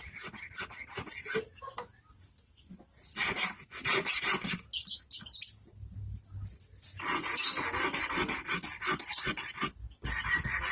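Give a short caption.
Small hand file rasping back and forth across the tip of a 2.5 mm stainless steel wire, shaping the point of an eel hook. It goes in runs of quick strokes, stopping and restarting several times.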